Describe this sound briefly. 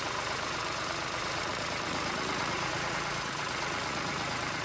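Vintage tractor engines running at low road speed, a steady low engine note with a regular pulse that changes pitch a few times as tractors pass.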